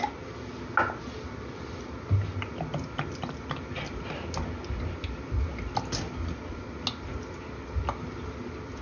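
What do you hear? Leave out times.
Mint mouthwash glugging faintly out of a plastic bottle onto soft sponges, with scattered small clicks and taps from the bottle being handled.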